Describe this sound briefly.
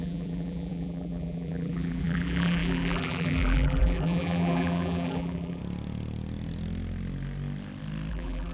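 Two motorcycles, a Suzuki SV650 V-twin and a Honda CBR125 single, riding a hairpin bend.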